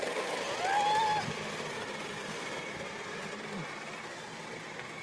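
Small electric motor of a remote-control toy running steadily, with one short rising-and-falling voice call about half a second in.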